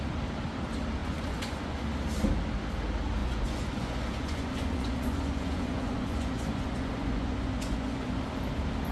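Steady background noise with a low hum and rumble. A faint steady tone comes in about four and a half seconds in, along with a few faint clicks.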